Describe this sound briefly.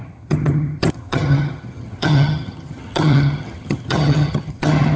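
Mallet striking stitching irons to punch stitching holes through leather.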